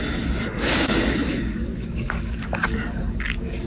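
Near-quiet room tone with a soft breathy rustle about a second in and a few faint small clicks.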